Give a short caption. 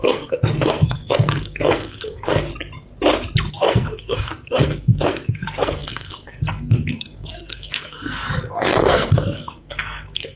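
Close chewing and wet mouth sounds of a person eating rice and curry by hand: many quick, soft, irregular clicks.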